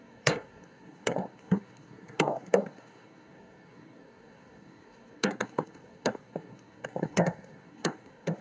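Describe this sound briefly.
Computer keyboard keys struck one at a time in short irregular runs of sharp clicks while code is typed.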